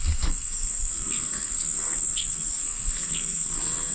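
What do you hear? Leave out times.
Outdoor creekside ambience.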